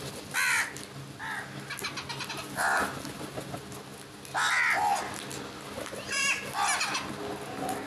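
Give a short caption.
A flock of house crows cawing: about ten harsh caws at irregular intervals, some close together.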